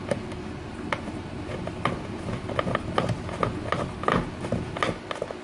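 Small screwdriver turning the centre screw of a Fish Mate F14 automatic fish feeder's plastic meal-time dial: a run of irregular light clicks and scrapes, the sharpest a little past four seconds in and again around five seconds.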